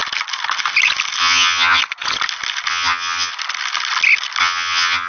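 Hands working cable ring terminals and a hex key on a battery shunt's terminal studs: an irregular string of small clicks, clinks and rattles.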